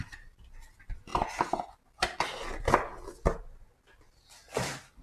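Handling of an emptied cardboard trading-card hobby box with its foam insert: a run of short scrapes, rustles and light taps, in small clusters with brief quiet gaps.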